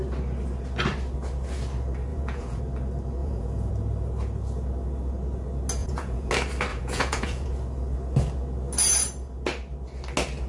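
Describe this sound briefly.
Scattered light clicks and knocks of spice jars with plastic lids and a metal spoon handled against a ceramic bowl and a stone counter while seasoning.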